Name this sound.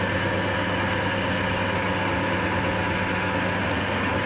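lathe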